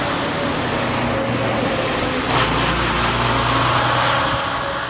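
Road traffic noise: a steady rumble and hiss with a low engine hum, swelling about halfway through and easing off near the end as a vehicle passes.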